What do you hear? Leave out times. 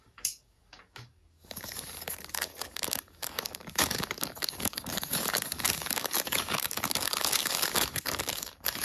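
Packaging of new phone cases being unwrapped by hand: a few light taps.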